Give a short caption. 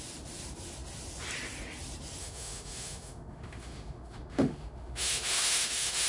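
Sandpaper on a hand sanding block scrubbing back and forth over cured body filler (Bondo) on a car quarter panel, leveling the filler. Lighter, broken strokes come first.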